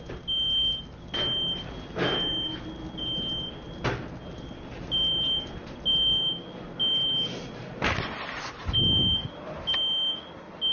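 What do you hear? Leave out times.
Smoke alarm sounding its repeating pattern of three high, shrill beeps with short pauses between sets, set off by smoke in the kitchen. Scattered knocks and clatter come between the beeps.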